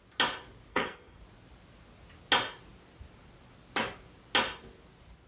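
Pattern generator's selector switch clicking as test patterns are stepped through: five sharp clicks, two close together, one alone, then two more close together.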